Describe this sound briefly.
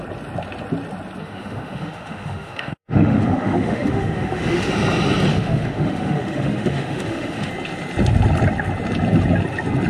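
Scuba diver's exhaled bubbles heard underwater through the camera housing.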